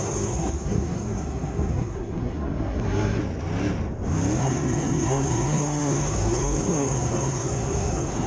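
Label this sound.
race car engine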